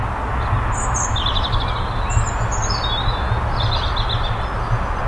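Outdoor ambience: a steady low rumble with small birds chirping and twittering for a few seconds, starting about half a second in.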